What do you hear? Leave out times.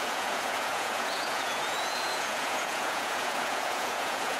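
Steady rushing of a flowing creek.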